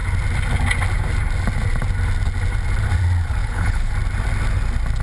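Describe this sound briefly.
Engine of an off-road vehicle running steadily under way, its low drone swelling and easing as it rides over rough wet ground, with wind and rumble noise on the low-mounted camera.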